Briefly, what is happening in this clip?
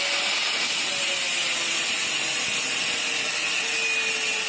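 Handheld angle grinder with a cutting disc starting up and cutting through a steel rod, disc grinding on metal.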